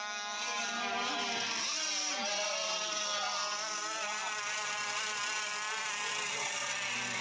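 Radio-controlled racing boats' motors whining at high speed, several at once, the pitch wavering up and down as the boats race and turn.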